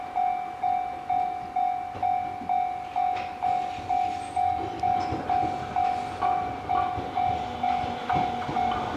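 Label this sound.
crossing bell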